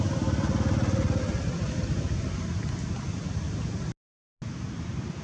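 A motor vehicle engine running close by, swelling about a second in and then easing off, over a steady noisy rumble. The sound drops out completely for a moment about four seconds in.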